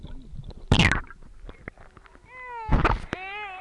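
Pool water splashing hard against the camera as it breaks the surface, twice, and a young child's long high-pitched squeal that rises and then falls, from about two and a half seconds in.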